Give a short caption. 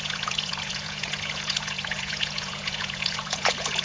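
Water trickling and splashing into a garden koi pond, a steady patter of small droplets over a constant low hum.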